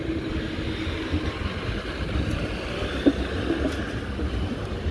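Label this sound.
train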